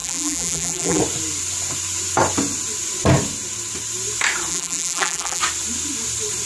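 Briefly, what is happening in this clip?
Diced carrots, celery and onion sizzling steadily in olive oil in a stainless steel stockpot. A few knocks and taps sound over it.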